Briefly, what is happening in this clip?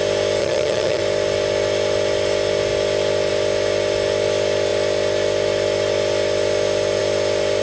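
A motor from spray-painting equipment hums and whines steadily at one unchanging pitch.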